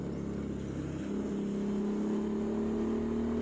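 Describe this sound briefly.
Motorcycle engine and exhaust running under way.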